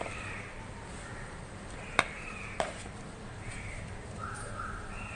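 A steel spoon clinks twice against a stainless steel mixing bowl, about half a second apart, as the pickle mixture is stirred. Faint repeated calls sound in the background.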